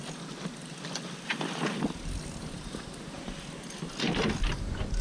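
Scattered knocks and bumps of handling on a fiberglass boat, with one louder thump about four seconds in, over a low rumble.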